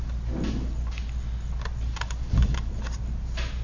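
A metal camera lens being fitted by hand onto a film SLR body: a string of small clicks and scrapes, with a low knock about two and a half seconds in.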